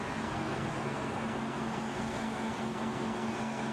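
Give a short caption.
Tractor engines idling steadily.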